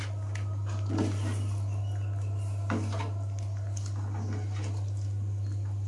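A metal spoon stirs and scrapes in a stainless steel pot of soup, knocking softly against the pot every second or two. A steady low hum runs underneath.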